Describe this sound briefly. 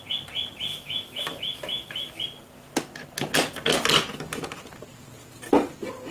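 Plastic housing parts and fan impeller of a small electric air blower being handled and fitted together on a wooden workbench: scattered clicks, knocks and rattles.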